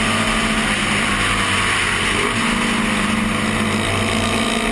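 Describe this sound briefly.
A 1972 Honda CB350's air-cooled parallel-twin engine running hard under racing load, its note rising and falling a little, over steady wind rush on a helmet-mounted microphone. The engine is one that the rider says will not rev over about 8,500 rpm.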